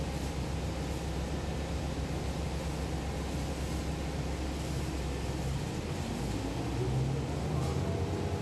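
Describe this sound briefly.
Interior sound of a 2012 Gillig Advantage Low Floor transit bus: the engine idles at a stop.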